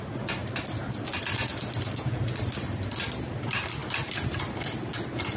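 Ratchet tie-down strap being cranked tight, its metal ratchet buckle giving quick runs of sharp clicks with short pauses between strokes.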